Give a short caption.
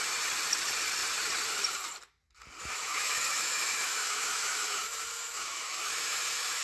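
DeWalt 20V MAX XR cordless drill running a long bit deep into a head bolt hole in an aluminum LS engine block, drilling it out for a thread repair.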